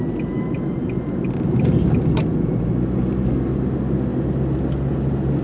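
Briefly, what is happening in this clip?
Road noise inside a moving car's cabin: a steady low hum of engine and tyres.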